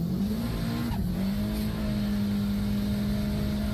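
Car engine under hard acceleration, heard from inside the cabin: its pitch climbs, drops briefly at a gear change about a second in, then holds at high revs.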